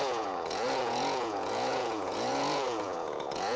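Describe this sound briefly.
Straight-piped two-stroke engine of a Husqvarna 336FR brushcutter running.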